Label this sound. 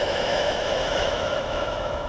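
breathing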